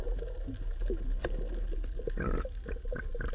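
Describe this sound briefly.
Underwater sound through a camera housing: a heavy, muffled low rumble of moving water with many scattered sharp crackling clicks.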